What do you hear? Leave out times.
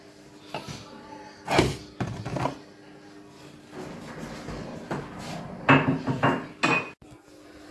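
Dishes and cookware clattering as they are picked up, moved and set down on a kitchen counter: a string of separate knocks and clinks.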